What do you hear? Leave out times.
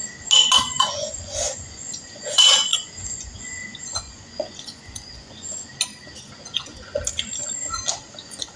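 Close-up eating sounds: soft chewing and mouth noises, with a few sharp clicks and clinks.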